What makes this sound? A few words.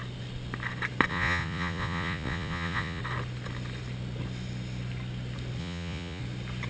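camera handling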